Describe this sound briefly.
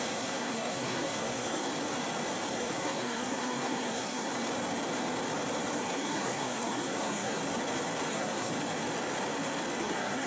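A loud, steady rushing noise that never changes or breaks, with no rhythm or distinct events.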